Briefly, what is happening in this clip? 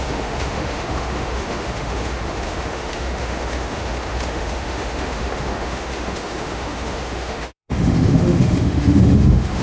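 Heavy rain pouring steadily onto leaves.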